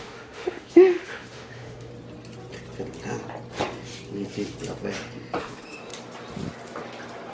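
Dogs whining in short bursts, excited at being leashed for a walk, with a metal chain leash clinking and scattered sharp clicks.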